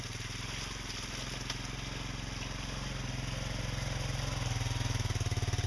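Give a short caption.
ATV engine running as the quad approaches, growing steadily louder throughout.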